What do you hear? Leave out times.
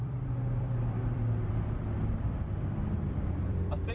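Turbocharged four-cylinder engine of a Mitsubishi Lancer Evolution, heard from inside the cabin under a hard pull in third gear.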